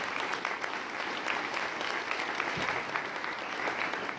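Audience clapping, a dense round of applause that starts to die down near the end.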